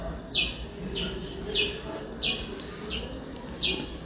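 A bird repeating a short, high chirp that falls in pitch, about every two-thirds of a second, six or seven times.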